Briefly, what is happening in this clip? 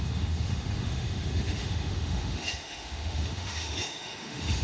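Double-stack container cars of a BNSF freight train rolling past: a steady rumble of steel wheels on rail.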